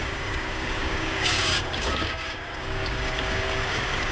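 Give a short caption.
Bells 4000 firewood processor's engine and hydraulics running steadily, heard from inside the operator's cab, with three short hisses.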